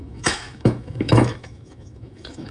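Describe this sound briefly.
Steel hammer tapping a center punch held against the flywheel of an Echo CS-2511T chainsaw, knocking the flywheel loose from the crankshaft.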